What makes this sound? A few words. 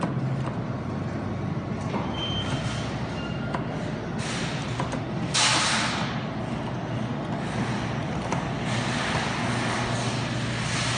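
hiss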